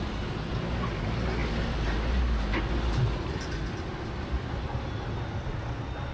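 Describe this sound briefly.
Busy city road traffic at a junction: a steady rumble of passing motorbike, scooter and car engines and tyres.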